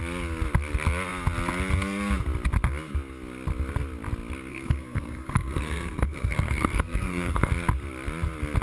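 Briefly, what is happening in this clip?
Dirt bike engine being ridden, its revs rising and falling again and again as the throttle opens and closes.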